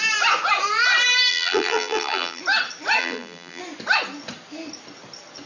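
A baby laughing in high-pitched, wavering squeals, then a string of shorter laughing bursts that grow fainter toward the end.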